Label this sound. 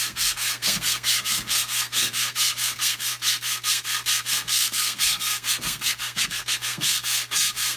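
hand sanding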